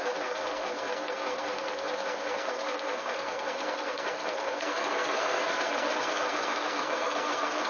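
Electric Singer domestic sewing machine running continuously, stitching a long seam down the side of a knit sock. A single sharp click a little past halfway, and the machine runs a little louder and higher from about five seconds in.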